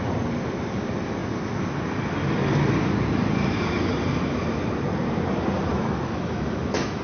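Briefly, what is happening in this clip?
Steady outdoor background rumble and hiss.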